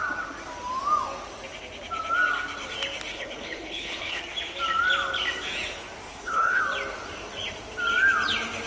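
A bird calling over and over, a short note that drops in pitch, repeated about once a second, with fainter chirping from other birds.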